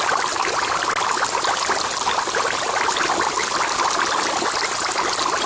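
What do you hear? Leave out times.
Aquarium water steadily pouring and trickling, the unbroken splash of the tank's external filter returning water into the tank.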